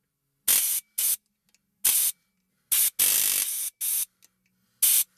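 Pneumatic air hammer fired in about seven short bursts with pauses between, the last one running over a second. It is hammering on the cut metal case of a control-arm bushing to break it loose.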